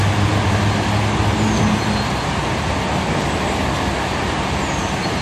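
Steady low rumble of motor traffic, with a low hum running through it.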